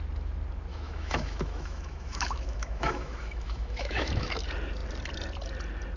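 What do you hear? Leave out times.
Water trickling and dripping from a fishing landing net as it is lifted from a lake, with a few sharp clicks and knocks from the tackle being handled, over a steady low rumble.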